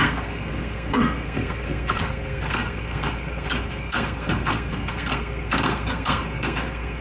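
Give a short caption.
Clicks, knocks and clatter of a Minn Kota trolling motor being handled and fitted onto the plastic transom bracket of a kayak motor mount.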